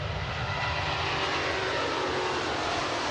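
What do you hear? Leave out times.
Boeing 787-9 jet airliner's turbofan engines at takeoff power: a steady rumble and hiss through the takeoff roll.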